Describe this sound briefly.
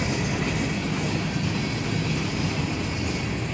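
Empty centerbeam flatcars and a refrigerated boxcar of a slow freight train rolling by, a steady low rumble and rattle of steel wheels on the rails. Faint high wheel squeal comes and goes.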